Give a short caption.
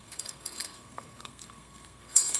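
A puppy crunching dry kibble from a stainless steel bowl.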